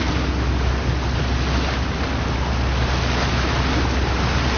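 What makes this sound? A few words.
boat engine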